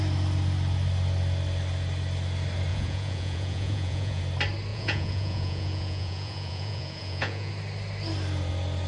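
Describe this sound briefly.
Volvo EC18E mini excavator's three-cylinder Volvo diesel engine running steadily.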